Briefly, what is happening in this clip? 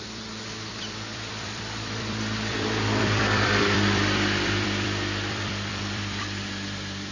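A motor vehicle passing by.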